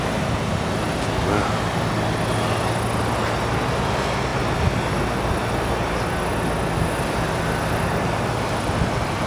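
Steady outdoor background noise: an even hiss over a low, steady hum that fades near the end.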